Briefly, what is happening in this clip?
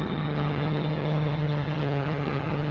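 Piston-engined propeller warbird flying past, its engine note dropping steadily in pitch as it passes.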